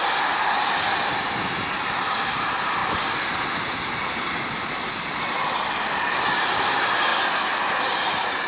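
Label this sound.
freight train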